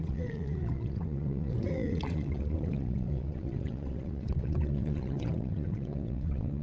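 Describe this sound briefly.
Swimming-pool water sloshing and lapping around an inflatable baby float as it moves through the water, over a steady low rumble.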